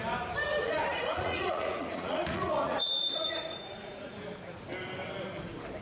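Voices shouting and calling out in an echoing gym, then a short referee's whistle blast about three seconds in, stopping play.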